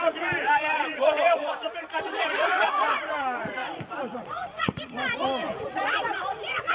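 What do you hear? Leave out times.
Several voices shouting and calling over one another outdoors during a football match, players and people on the touchline, with no pause.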